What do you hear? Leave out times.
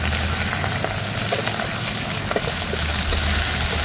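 Sliced onions hitting hot oil in a steel kadai and sizzling hard from the first instant.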